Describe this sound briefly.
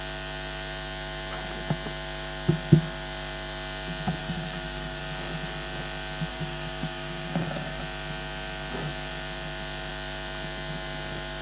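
Steady electrical mains hum in the public-address feed, with scattered soft knocks and bumps as the podium microphone is handled and adjusted.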